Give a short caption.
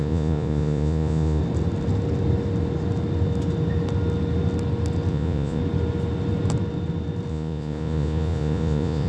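Cabin noise inside an Airbus A320 airliner on its descent: the steady rush of the engines and airflow.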